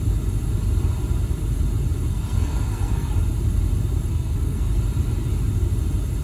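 Steady low rumble of background noise, with a soft, slow breath swelling about every four seconds.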